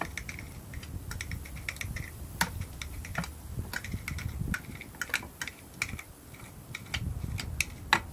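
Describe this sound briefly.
Kitchen knife chopping on a cutting board, irregular sharp taps as ham is diced into small cubes.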